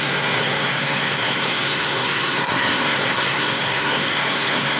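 A crane's engine idling faintly with a steady hum. A brief faint chirp about two and a half seconds in.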